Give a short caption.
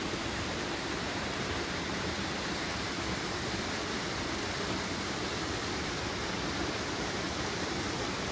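Waterfall rushing steadily: an even, unbroken roar of falling water.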